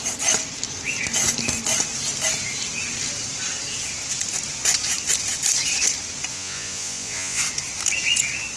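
A fish being cut by hand on an upright boti blade: scattered scraping and cracking clicks as the ash-coated fish is pressed and drawn against the blade, with the sharpest crack a little past halfway. A few short chirps sound in the background.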